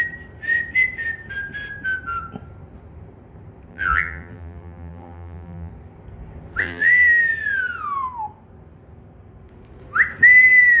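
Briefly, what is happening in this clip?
Cockatiel whistling.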